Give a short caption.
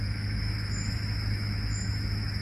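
Insects droning in a steady high-pitched hum.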